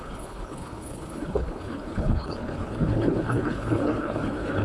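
A motor vehicle's engine: a low hum that comes in and grows louder about three seconds in, over steady outdoor noise.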